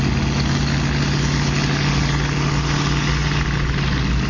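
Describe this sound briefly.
Engines of WWII military convoy vehicles running.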